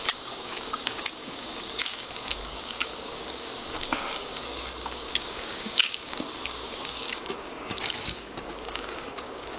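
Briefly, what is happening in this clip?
Close-up eating sounds of two people eating by hand: chewing and crunching of crisp food, with many short sharp clicks.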